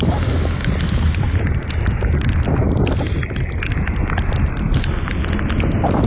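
Wind buffeting the camera's microphone while riding through heavy rain, with frequent sharp ticks of raindrops hitting the camera, over a steady hiss of rain and wet road.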